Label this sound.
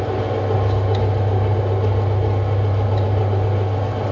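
metal lathe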